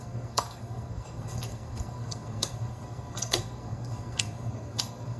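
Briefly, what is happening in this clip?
Close-miked eating sounds: a man chewing saucy fried chicken wings and licking his fingers, with about a dozen scattered, irregular wet mouth clicks and smacks. A low steady hum sits underneath.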